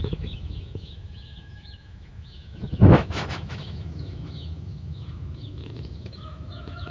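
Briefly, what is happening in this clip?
Birds chirping faintly in the background.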